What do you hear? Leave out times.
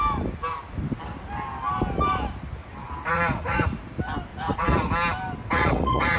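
A flock of domestic geese honking over and over.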